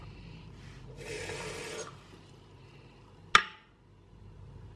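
Drinking glass knocked down once, sharply, onto the glass top of a kitchen scale about three seconds in, with a short clink. About a second in there is a second of rushing noise.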